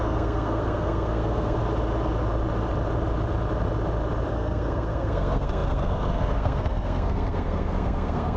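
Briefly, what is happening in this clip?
BMW GS Adventure motorcycle running at a steady speed, its engine hum under a steady rush of wind and road noise.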